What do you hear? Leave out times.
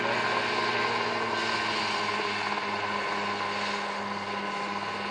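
Mosquito ultralight helicopter running, with a steady low drone of engine and rotor.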